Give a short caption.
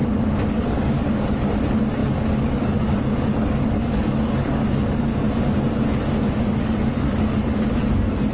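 ČD class 842 diesel railcar heard from its cab while under way: a steady engine drone with wheel-on-rail rumble.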